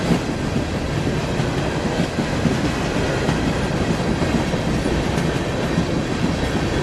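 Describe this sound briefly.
Norfolk Southern freight train of covered hopper cars passing at a steady pace, its wheels running over the rails in an unbroken rumble.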